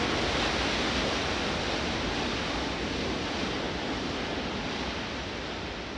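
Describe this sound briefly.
Airbus A350's Rolls-Royce Trent XWB engines in reverse thrust during the landing rollout.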